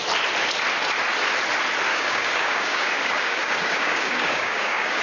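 Audience applauding, starting suddenly and holding loud and steady.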